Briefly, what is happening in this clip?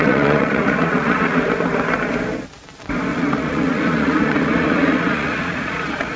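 Motorcycle engines starting and running as the riders pull away, the engine sound loud and steady with a wavering pitch.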